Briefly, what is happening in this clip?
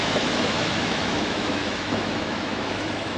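Outdoor street traffic: a vehicle's engine hum and tyre noise under a steady rush, fading slowly as it moves away.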